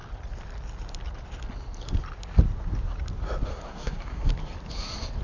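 Footsteps through dry grass and brush, with irregular low thumps, the loudest about two and a half seconds in.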